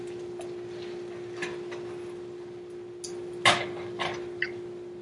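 Scattered light clicks and taps, about six in all, the loudest about three and a half seconds in: a utensil knocking against a pan on a stove, heard faintly over a video call. A steady faint hum runs under them.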